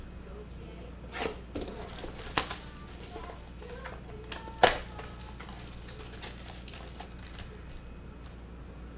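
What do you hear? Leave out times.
About five short knocks and taps.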